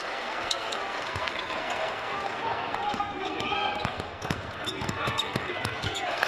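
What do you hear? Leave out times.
Live basketball game sound in a gym: a ball dribbling and bouncing on the hardwood, many short high squeals from sneakers on the court, and players and spectators shouting.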